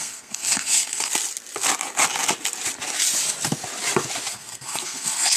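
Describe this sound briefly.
Packing tape being cut with a pocket knife and peeled off a cardboard box: irregular crackling, ripping and scraping, with many sharp clicks.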